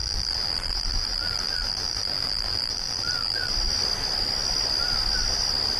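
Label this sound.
insects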